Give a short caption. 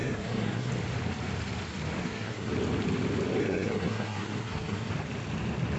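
Steady low rumbling noise of wind buffeting a phone's microphone outdoors, with no speech.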